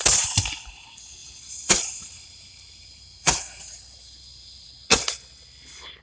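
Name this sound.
fireworks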